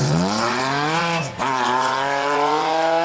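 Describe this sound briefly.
Lancia Stratos rally car accelerating hard on full throttle.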